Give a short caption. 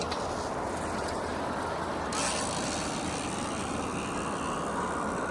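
Twin jet engines of a Boeing 767-300ER heard from afar on final approach: a steady rumble.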